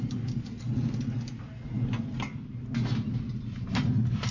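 A steady low mechanical hum with a scattered run of sharp clicks and knocks, several of them louder, about two and a half, three and four seconds in.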